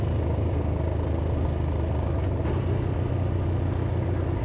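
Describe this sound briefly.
ATV engine running steadily, with small shifts in pitch.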